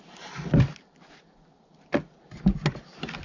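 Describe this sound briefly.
Clunks, knocks and rattles of a chainsaw and its winch attachment being handled and fitted together on a plywood box.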